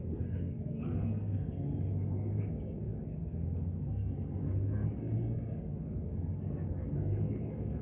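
Small truck engines running at low speed as decorated mini trucks roll past, a steady low hum, with indistinct voices in the background.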